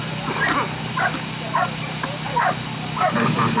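Border collie giving a string of short, high yips and barks, one every half second to a second, eager for the frisbee held above it.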